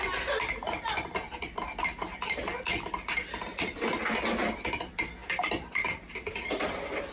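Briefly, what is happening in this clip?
A spoon stirring in a ceramic mug, clinking and scraping against its sides in quick, repeated strokes.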